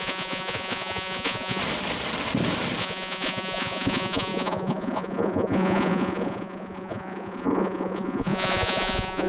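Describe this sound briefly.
A garden firework fountain.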